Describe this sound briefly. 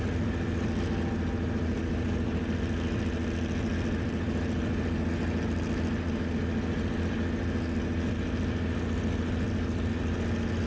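Porsche 917's air-cooled flat-twelve engine idling loudly through its twin exhaust pipes.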